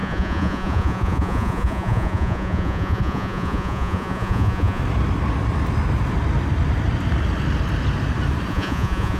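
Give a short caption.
Steady rush-hour city street traffic: a constant low rumble of passing cars and buses.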